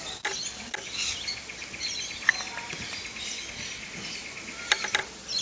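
Outdoor ambience with scattered high chirps and a fast, even ticking call from about a second in until about four and a half seconds in, with a few sharp clicks.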